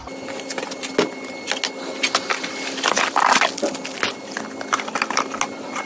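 Plastic wrap around a stack of sanding discs crinkling as it is handled, with scattered sharp taps and knocks of things being put down on a workbench.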